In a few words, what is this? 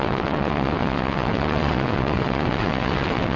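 wind noise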